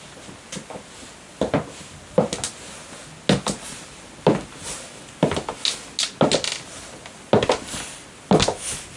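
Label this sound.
high heels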